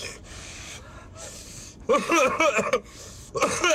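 A man eating hot noodles: breathy slurping noises for about two seconds, then two short voiced exclamations about two and three and a half seconds in.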